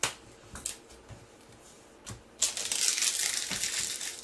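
A few light knocks from cards and packs being handled, then plastic wrapping crinkling and tearing for about two seconds, as a trading-card pack is handled and opened.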